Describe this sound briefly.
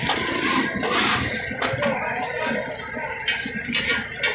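Metal spatula scraping and clinking on a flat steel tawa griddle as raw mutton liver pieces are chopped and pushed on it, in irregular sharp clinks.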